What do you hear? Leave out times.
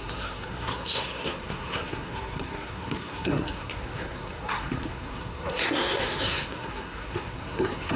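Close eating sounds from a person eating rice and boiled beef shank by hand: chewing and lip smacking with scattered small clicks.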